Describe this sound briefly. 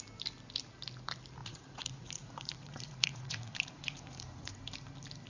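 Small dog chewing a treat with its mouth open: a fast, irregular run of sharp crunching clicks of teeth on the treat.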